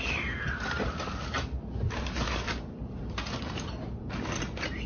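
Aluminium foil crinkling in several short bursts as it is pulled open around a baked salmon, after a brief falling tone at the start.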